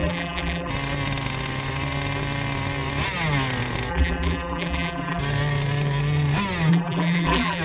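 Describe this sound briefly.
Gas engine of a T-43 radio-controlled racing catamaran running: idling with a few quick blips of the throttle.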